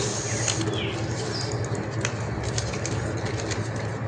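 Strips of fresh coconut palm leaf rustling and clicking faintly as they are folded and threaded by hand, with a few short bird chirps behind.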